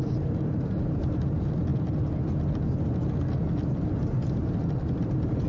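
Steady, loud, low running noise heard inside the cabin of a Japanese superconducting maglev test train travelling at about 500 km/h through a tunnel.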